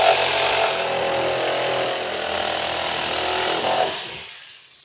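Corded electric saw cutting through the plastic wall of a 55-gallon drum: a steady motor whine under a harsh rasp of the blade. It trails off and stops about four seconds in.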